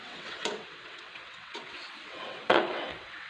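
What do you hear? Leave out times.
Steel knife cutting a plate of steamed moong dal batter into pieces, its blade scraping and knocking against the stainless steel plate in irregular short strokes, about a dozen.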